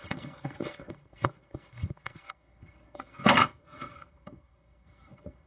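A mini hammer tapping a nail into a wooden block: irregular sharp knocks, with one louder, longer clatter about three and a half seconds in.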